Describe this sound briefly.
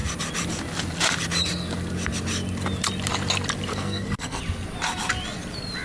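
Knife scoring a whole tilapia: irregular scrapes and taps of the blade cutting into the fish.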